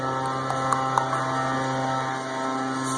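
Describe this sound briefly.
A steady machine hum at one even pitch.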